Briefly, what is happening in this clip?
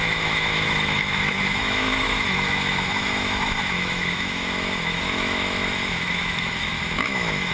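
Dirt bike engine running steadily at speed.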